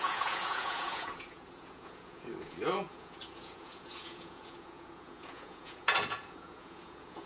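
Kitchen tap running to fill a measuring cup with warm water, shut off after about a second and a half. Later comes one sharp clack, the loudest sound, about six seconds in.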